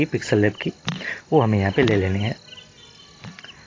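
A man's voice talking briefly in the first half, then a quieter stretch with only a faint, high-pitched background sound.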